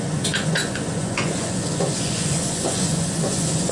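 Wooden spatula stirring and scraping grated paneer around a non-stick pan while the mixture sizzles, with a few light clicks of the spatula against the pan in the first second and a half.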